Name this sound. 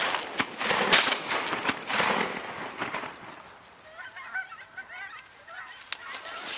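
goose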